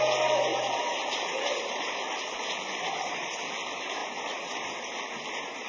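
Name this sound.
audience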